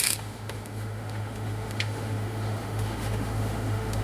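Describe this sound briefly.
Handling noise from unpacking a plastic toy airliner from its cardboard box: scattered bursts of scraping and rustling with clicks and knocks of plastic against cardboard.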